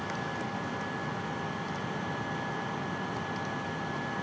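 Steady background hiss with two faint, steady high whines running through it, and a few faint short clicks.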